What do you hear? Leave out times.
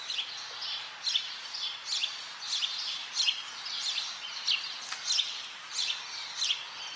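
Many birds chirping and singing together, a dense, overlapping run of short, high chirps over a faint steady background hiss.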